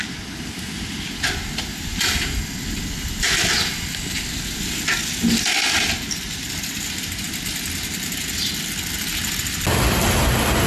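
Street background noise: a steady low rumble of traffic with a few short, sharp noises about two, three and a half and five and a half seconds in. Near the end it switches suddenly to a louder, deeper rumble.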